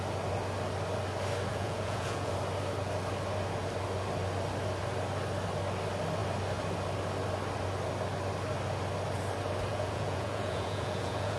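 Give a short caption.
Steady low mechanical hum of an electric appliance running in the room, even and unchanging, with a few faint light ticks.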